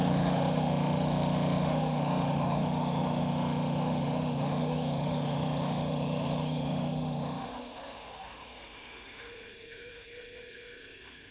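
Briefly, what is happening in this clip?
The 7 hp engine of a walk-behind power weeder running steadily as its rotary tines till the soil.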